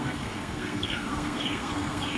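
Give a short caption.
Electric commuter train pulling into a station platform. Its running noise and a steady hum grow louder as it comes alongside and slows.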